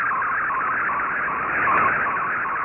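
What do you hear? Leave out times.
Shortwave data signal from an MFSK picture transmission, received on an Icom IC-R8600 receiver: a fast-fluttering tone confined to a narrow band, carrying an image to the decoder.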